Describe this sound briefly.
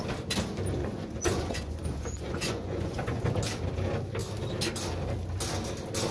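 Iseki 6500's engine running with a steady low drone, with scattered sharp knocks and rattles over it.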